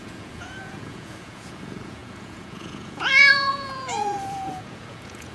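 Domestic cat meowing: a short, faint meow about half a second in, then a loud, drawn-out meow about three and a half seconds in that falls in pitch and carries on into a second, higher call.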